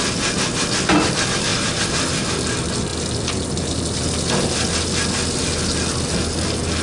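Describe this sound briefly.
Four sharp knocks.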